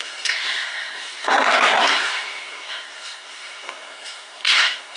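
Cosmetic containers clattering and knocking in a vanity drawer as they are handled and sorted: a rattling clatter about one and a half seconds in, then a sharper knock near the end.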